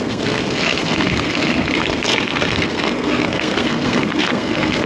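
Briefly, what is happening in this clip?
Carrera Hellcat mountain bike's tyres rolling over a rough trail surface: a steady crackling hiss peppered with small clicks and rattles.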